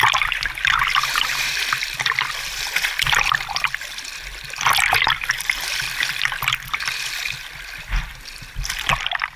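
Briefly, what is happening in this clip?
Small waves lapping and splashing right against a camera held at the water's surface, with irregular sharp slaps and gurgles over a steady wash of water.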